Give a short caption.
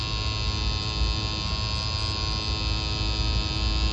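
Tattoo machine buzzing steadily as red ink is worked into skin.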